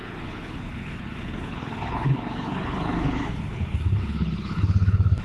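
Bajaj Dominar 400's single-cylinder engine running at low revs, with a few brief louder rises, the longest about four and a half seconds in.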